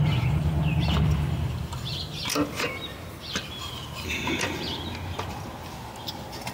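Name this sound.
carburetor linkage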